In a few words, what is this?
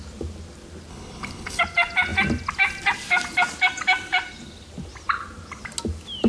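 turkey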